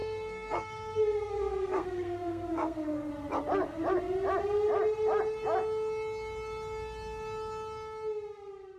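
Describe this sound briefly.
Air-raid siren wailing.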